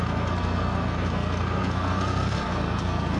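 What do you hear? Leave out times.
Motorcycle engine running on the move under a haze of wind and road noise.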